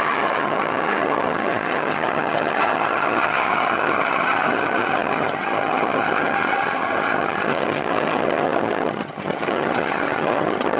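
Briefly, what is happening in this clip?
Caterpillar IT18B wheel loader's diesel engine running as the machine drives off across gravel.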